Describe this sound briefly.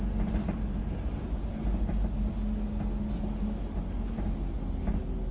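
Dennis Dart SLF single-deck bus heard from inside the passenger saloon while under way: a steady diesel engine and drivetrain drone with scattered interior rattles and clicks.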